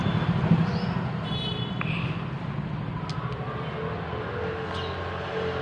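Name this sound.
vehicle engine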